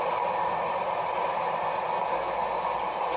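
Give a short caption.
OO gauge model Class 60 diesel locomotive running slowly, its DCC sound decoder playing a steady diesel engine drone through the small onboard speaker.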